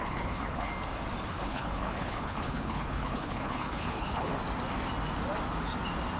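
Outdoor ambience: birds chirping here and there over a steady low rumble.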